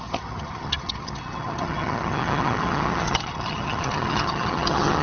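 Water pouring from a bottle into a paper cup, a steady splashing stream that grows louder as it goes, with a few light clicks.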